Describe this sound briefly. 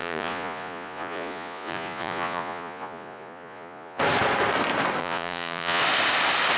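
Aerial firework shells bursting overhead.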